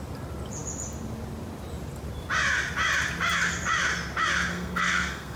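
A bird calling outdoors: a run of about seven calls, roughly two a second, starting about two and a half seconds in after faint background.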